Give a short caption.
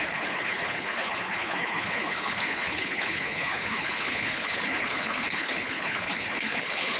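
JCB 3DX backhoe loader's diesel engine running steadily while working.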